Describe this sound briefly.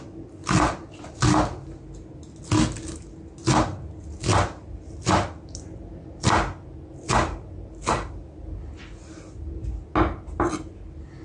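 Chef's knife chopping fresh dill on a wooden cutting board.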